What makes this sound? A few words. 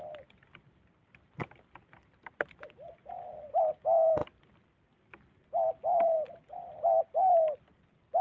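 dove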